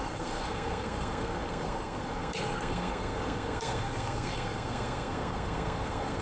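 Macaroni and sausage in a wet tomato sauce sizzling in a nonstick wok while a utensil stirs it, with two sharp knocks of the utensil against the pan near the middle.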